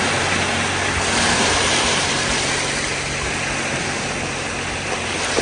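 Sea surf washing onto the shore: a steady rushing noise of waves.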